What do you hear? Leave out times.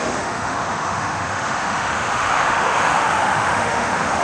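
Road traffic.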